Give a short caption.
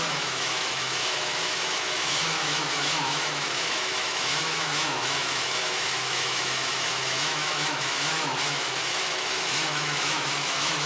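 CRRC GW26i 26cc water-cooled two-stroke gas engine of an RC boat on its first start: a few short cranking bursts.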